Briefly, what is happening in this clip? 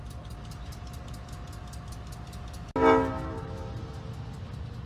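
GE B36-7 diesel locomotive's V16 engine running with a steady low rumble as it moves a loaded side dump car over a grade crossing.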